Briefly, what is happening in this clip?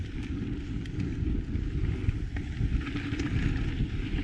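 Lapierre Zesty mountain bike ridden fast down a dirt trail: tyres rolling and crunching over the ground, with the bike rattling and knocking over bumps. Wind rushes on the camera microphone.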